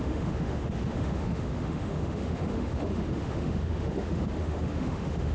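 Wind buffeting the microphone: a steady low rumble with a hiss.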